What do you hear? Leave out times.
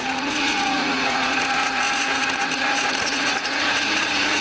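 Legends race car's Yamaha motorcycle engine running hard at high revs, heard from inside the cockpit.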